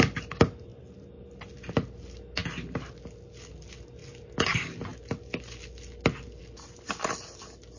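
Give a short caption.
Metal fork clinking and scraping against a ceramic bowl in quick irregular strokes as a chopped egg and crab-stick mayo filling is mashed and mixed. Later the strokes thin out to a few softer scrapes of a wooden spoon stirring and spreading the thick filling, over a faint steady hum.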